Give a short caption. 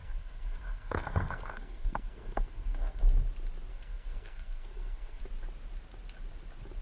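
Underwater ambience picked up by a camera in a waterproof housing on a speargun: a steady low rumble of water moving past the housing, with scattered faint clicks and ticks.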